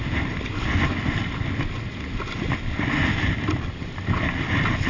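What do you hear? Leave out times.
Stand-up paddle strokes.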